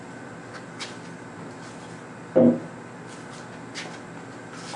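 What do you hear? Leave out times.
Metal bench plane taking three quick strokes along the edge of a board held in a wooden leg vise, each a short rasping hiss of the blade cutting a shaving.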